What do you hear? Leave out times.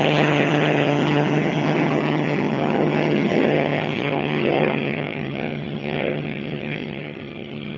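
Bundeswehr Eurocopter Tiger attack helicopter flying low past.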